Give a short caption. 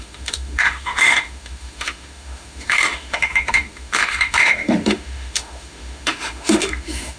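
Irregular clicks, clacks and light clinks of plastic toy cookware, utensils and play food being handled.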